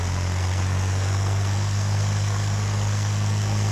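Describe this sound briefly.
Propeller aircraft engine running steadily with a strong low drone.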